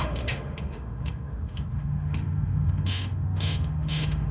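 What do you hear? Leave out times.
Socket ratchet clicking in short runs as it backs out the brake caliper bolt, over a steady low hum.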